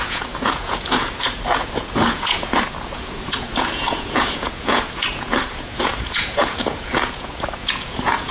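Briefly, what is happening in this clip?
Close-up crunching and chewing of crisp raw vegetables: a run of irregular sharp crunches.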